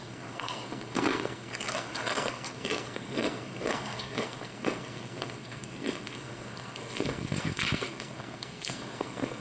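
Close-up mouth sounds of biting and chewing sauce-dipped fried food: faint, irregular soft crunches and wet smacks, with one louder crunch near the end.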